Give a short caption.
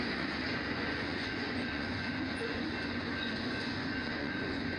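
Double-stack intermodal well cars passing at speed: a loud, steady rumble and clatter of steel wheels on the rails, with a thin steady high whine above it.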